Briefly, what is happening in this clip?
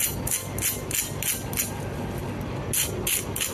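Crust of crisp-fried potato and onion tikkis being scratched over and over to show how crunchy they are.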